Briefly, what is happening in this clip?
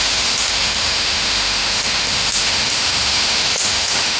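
Scattered sharp knocks and taps from hand work, irregularly spaced, over a steady high-pitched insect drone.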